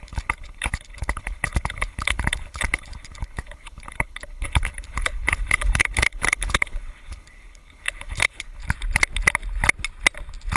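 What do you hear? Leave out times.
Knocks, rattles and scraping from a GoPro camera in its housing on a dog's back harness, jostled as the dog moves and rubbed by the dog's fur.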